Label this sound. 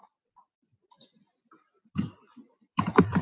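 keyboard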